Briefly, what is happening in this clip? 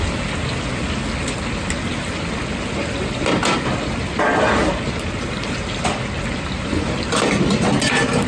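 Chicken karaage pieces deep-frying in a large wok of hot oil, a steady dense sizzle. A metal ladle and wire strainer clank against the wok a few times.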